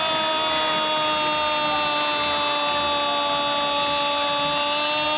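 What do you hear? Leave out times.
A football commentator's goal cry in Spanish.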